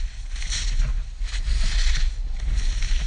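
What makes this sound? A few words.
skis on snow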